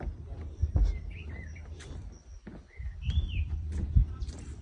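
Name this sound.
birds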